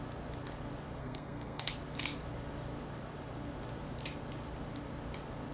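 Small sharp clicks and snaps of a small MP3 player's parts being prised apart and handled by hand, a handful of them spread out, the loudest two close together about two seconds in, over a steady low hum.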